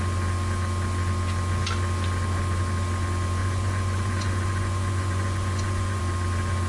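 Steady low electrical hum with a thin high steady tone above it, and a few faint, scattered ticks.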